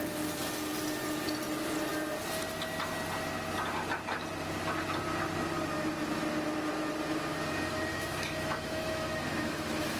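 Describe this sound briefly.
Menck M260 cable dragline at work: its engine and winch gear run with a steady pitched hum.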